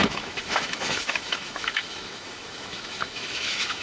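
Two sharp knocks at the start, then scattered light taps and clicks and a soft rustle near the end: a paper guillotine and a sheet of vinyl being handled and cut.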